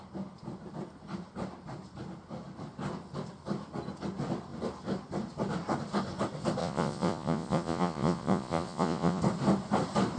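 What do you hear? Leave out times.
Steam locomotive hauling a train of coaches, its rapid exhaust beats growing louder as it approaches and passes close by, with steam hiss and the clatter of coach wheels over the rail joints.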